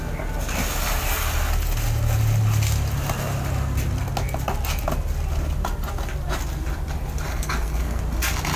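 Scissors cutting through bubble wrap and packing tape on a cardboard box: plastic crinkling and rustling with scattered sharp snips and clicks.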